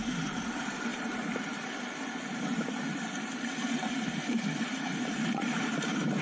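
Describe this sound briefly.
River water rushing and splashing around a whitewater kayak, picked up by a body-mounted action camera.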